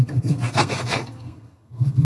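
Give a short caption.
Chef's knife sawing back and forth through a raw cod fillet onto a plastic cutting board, cutting it into cubes.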